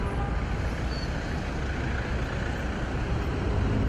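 Steady street traffic noise: a low rumble of passing vehicle engines and tyres, swelling slightly near the end.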